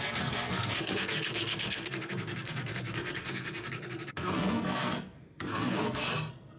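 A steel part of an antique hand pruner is being filed and sanded by hand, metal rasping continuously and fast, then in three separate strokes of about a second each in the last three seconds.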